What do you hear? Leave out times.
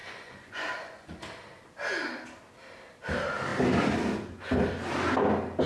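Heavy breathing and gasps after exercise.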